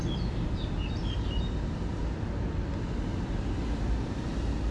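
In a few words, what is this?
birds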